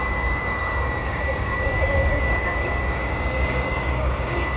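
Radio-controlled CAT excavator running as it digs and swings a loaded bucket, with a steady high whine over a low rumble.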